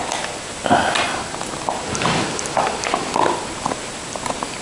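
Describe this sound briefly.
Dog gnawing a bone.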